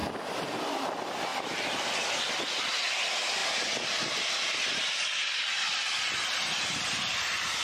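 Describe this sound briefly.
A GWR Intercity Express Train (Class 800-series) passing close by at speed: a loud, steady rush of wheels on rail and moving air.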